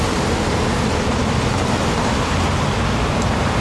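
Steady city street traffic noise: an even hiss over a low rumble, with no single vehicle standing out.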